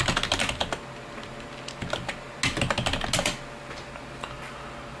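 Typing on a computer keyboard: a quick run of key clicks in the first second, a pause, then a second run of keystrokes from about two and a half to three and a half seconds in.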